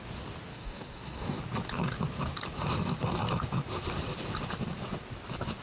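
Close handling noise from an angler moving on a dry, straw-covered bank: scattered rustles, clicks and crunches, busiest about one and a half to three and a half seconds in.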